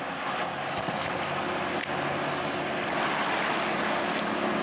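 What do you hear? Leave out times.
Cobalt 24SD sterndrive runabout running past at speed.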